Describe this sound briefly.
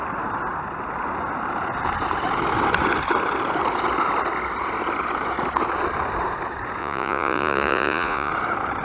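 Absima Hotshot 4WD RC car running on a dirt surface.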